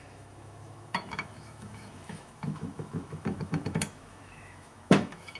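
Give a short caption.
Cordless DeWalt impact driver hammering in several short bursts, backing off the fasteners of a worn ball joint on a Ford/Lincoln front upper control arm. Lighter metal clicks and clinks follow as loose bolts and parts are handled.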